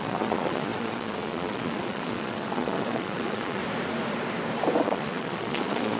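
Amtrak passenger train standing at the station platform, running as a steady low rumble, with a brief louder burst about four and a half seconds in.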